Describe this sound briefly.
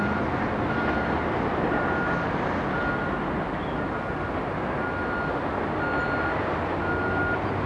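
Heavy diesel engines of a wheel loader and semi dump trucks running.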